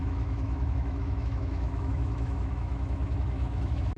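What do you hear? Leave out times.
Boat motor running steadily under way, with wind on the microphone.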